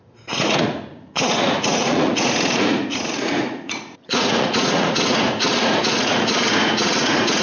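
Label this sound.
hammering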